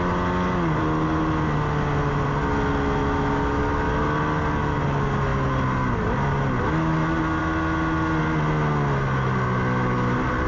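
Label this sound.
motorcycle engine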